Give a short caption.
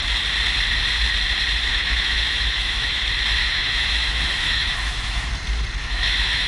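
Steady wind rush and road noise from a touring motorcycle under way, with a heavy low rumble, heard through a microphone on the moving bike.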